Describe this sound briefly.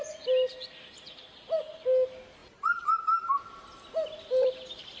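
Mixed wild birdsong: fast high trills and chirps alternating with series of short, lower whistled notes.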